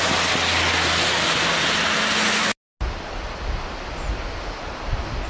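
Heavy rain and car tyres hissing on a wet road, with a passing vehicle's engine hum underneath. The hiss cuts off abruptly about three seconds in. A quieter steady rushing noise with a low rumble follows.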